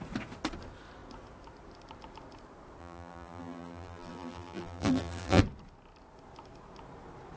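Sleeper-cab storage cabinet doors and latches being handled: a few light clicks near the start, then two loud knocks about five seconds in.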